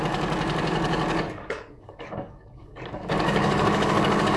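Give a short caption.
Domestic electric sewing machine stitching a seam at a steady speed.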